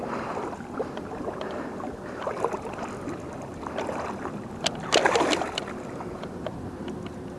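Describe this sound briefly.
River water sloshing and splashing as a wading angler's legs and hand churn through it and a hooked common carp thrashes at the surface.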